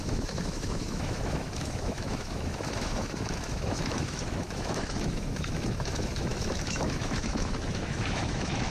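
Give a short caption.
Wind buffeting an action camera's microphone at riding speed, over the steady rumble of mountain bike tyres rolling on a dirt trail covered in dry leaves. Small clicks and rattles from the bike run through it.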